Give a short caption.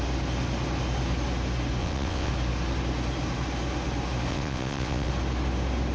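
Heavy pump engine of a sand dredger running at a steady low drone. High-pressure water jets from hoses hiss and splash into wet sand slurry.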